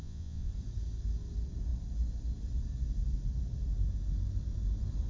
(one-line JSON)
{"title": "Utena, Lithuania, pipe under the street", "date": "2017-07-28 14:50:00", "description": "there is new pipe for water under the street. I have placed a pair of omnis in it", "latitude": "55.51", "longitude": "25.60", "altitude": "103", "timezone": "Europe/Vilnius"}